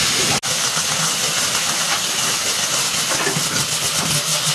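Angle grinder with a sanding disc running against wood: a steady, loud hiss, broken for an instant about half a second in.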